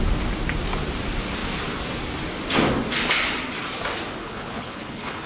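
Steady rushing noise of wind on the microphone, with a few louder gusty rushes about two and a half to three and a half seconds in.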